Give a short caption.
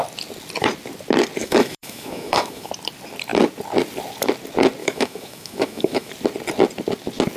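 A person biting and chewing dry chunks of edible clay.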